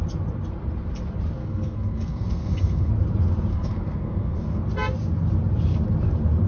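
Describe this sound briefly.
Hyundai Creta driving on a winding road: a steady low rumble of engine and tyre noise.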